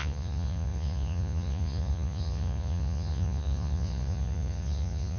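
Steady high-pitched insect chirring with a few faint bird chirps scattered through it, over a constant low rumble.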